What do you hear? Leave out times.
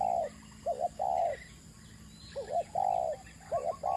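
Spotted doves cooing in repeated phrases of short, low coo notes.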